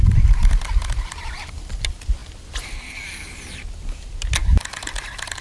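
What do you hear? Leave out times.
A baitcasting rod being cast.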